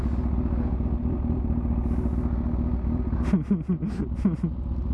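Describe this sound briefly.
Kawasaki Ninja H2's supercharged inline-four running at a steady cruise through its aftermarket Competition Werkes exhaust, with a strong, even low rumble.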